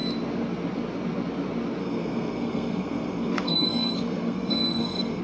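Instant Pot control panel beeping: one short beep near the start, a click about three seconds in, then three longer beeps a second apart, the signal that the cooker has taken the setting and begun its pressure-cooking cycle. A low hum runs underneath.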